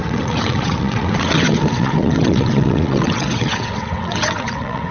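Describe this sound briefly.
Water splashing and lapping against a rowing boat's hull as it moves, with wind noise on the microphone.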